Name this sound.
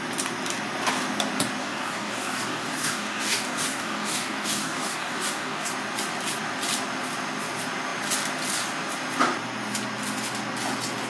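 kitchen fan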